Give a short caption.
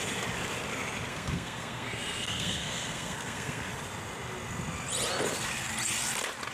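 Radio-controlled monster truck driving on concrete: its tyres rolling and scrubbing over the hard surface under the motor, with several sharp knocks spread through.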